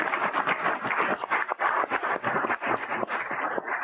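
A roomful of people applauding: dense, steady clapping.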